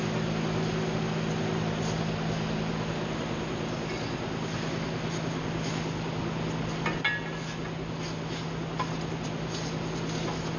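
Steady machinery running: a continuous low hum over a broad rushing noise, with a brief metallic clink about seven seconds in.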